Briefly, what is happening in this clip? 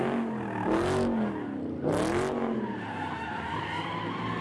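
Dodge Charger Hellcat's supercharged V8 revving up and down over and over while its rear tyres spin and squeal through donuts.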